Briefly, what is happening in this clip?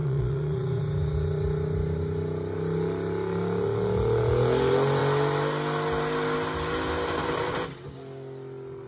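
Vintage pickup truck's engine making a full-throttle pull on a chassis dyno: it runs steadily.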